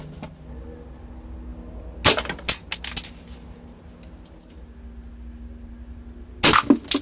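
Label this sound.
airsoft gun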